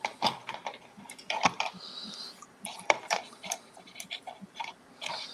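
Irregular light clicks and taps, a few a second, of small hard objects handled at a desk.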